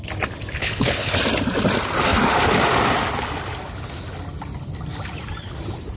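A man going into the water and swimming, with a loud splash and churn of water that swells to its loudest about two to three seconds in, then settles into quieter sloshing from his swimming strokes.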